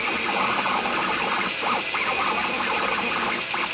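Anet A8 3D printer running a print: its stepper motors whine in short tones that change pitch every fraction of a second as the print head moves, over a steady hiss.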